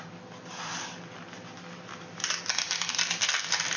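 Rasping, scratchy handling noise as a rolled fabric kit pouch is grabbed and pulled open, starting a little past halfway and loudest near the end, over a steady low hum.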